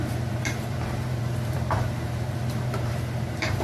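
A hand kneading a soft mashed jackfruit and potato mixture in a steel bowl, with three light clicks against the metal over a steady low hum.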